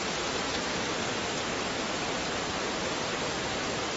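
Steady, even hiss with nothing else in it: a recording's background noise floor.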